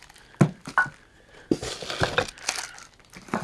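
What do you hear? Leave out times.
Plastic wrapping crinkling and rustling as plastic-wrapped stand legs are handled, lifted out of a cardboard box and set down, with several light knocks.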